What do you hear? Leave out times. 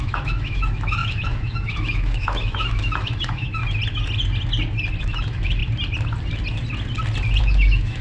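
A flock of birds chirping densely and without pause over a low steady hum.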